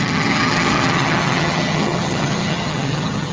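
Steady low background noise, a faint hum and hiss with no distinct events.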